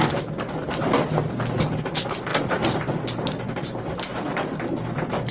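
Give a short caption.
Mahjong tiles clicking and clacking against each other and the table as players push, draw and line up their tiles, many sharp clicks throughout.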